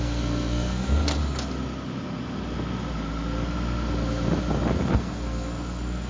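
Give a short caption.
Diesel engine of the machine carrying a CAT clamshell grab runs steadily, with hydraulic whine as the grab is turned.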